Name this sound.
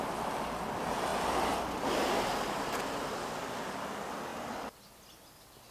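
car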